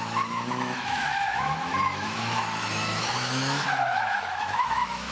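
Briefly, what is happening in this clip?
The super-modified 1460cc Mini Special's engine revving up and dropping back again and again as it is driven flat out between tight turns, with the tyres squealing and skidding through each turn.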